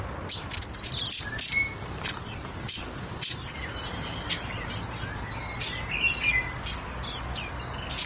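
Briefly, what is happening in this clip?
Small aviary birds chirping: many short, sharp chirps and calls scattered through, some in quick runs.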